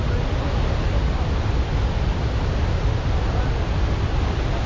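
Steady rush of a large waterfall in monsoon flood.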